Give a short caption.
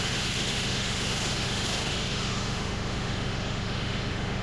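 Mahindra 1626 compact tractor's three-cylinder diesel engine running steadily at work.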